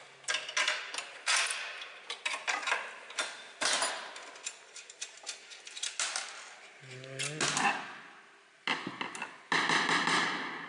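Metal tools and parts clicking and clattering as hardware is taken apart, with a short rising whine of a small motor spinning up about six and a half seconds in and a denser burst of clatter near the end.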